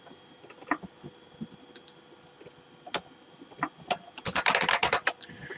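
Typing on a computer keyboard. There are scattered single keystrokes at first, then a quick run of about a dozen keys a little before the end.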